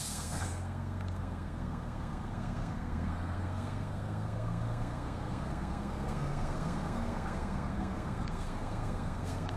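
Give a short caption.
Inside a route minibus.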